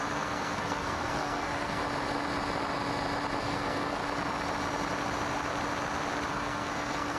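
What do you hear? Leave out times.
Electric motor and pusher propeller of a Bixler v1 foam model plane, heard through its onboard camera.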